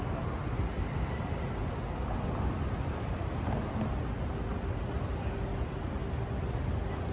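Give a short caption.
City street traffic noise: a steady low rumble of passing vehicles and road noise.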